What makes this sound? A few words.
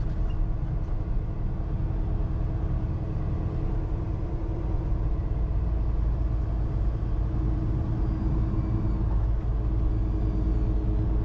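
truck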